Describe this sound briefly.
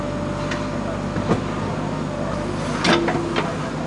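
JCB 3DX backhoe loader's diesel engine running steadily as the machine works.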